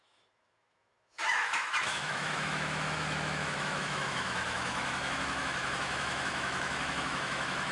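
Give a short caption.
Honda Fury's 1312 cc V-twin engine.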